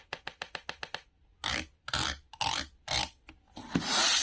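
A thin clear rod scraped across the openwork rim of a plastic basket: first a quick, even run of clicks, about eight a second, then several longer scraping strokes, the longest and loudest near the end.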